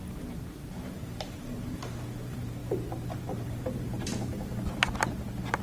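A steady low hum with scattered short clicks and ticks. The clicks come more often near the end.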